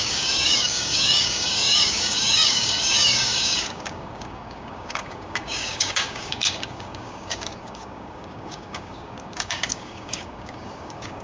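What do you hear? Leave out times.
Hand-crank dynamo of a small emergency radio being wound: a whine that rises and falls rapidly in pitch with the turning, in two spells with a short break, charging the radio.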